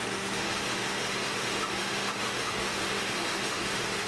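Countertop blender motor running steadily at speed, blending a purée of berries, shallots and reduced red wine while oil is drizzled in to emulsify it.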